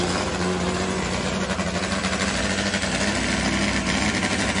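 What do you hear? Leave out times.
Drag-racing motorcycle engines running loud.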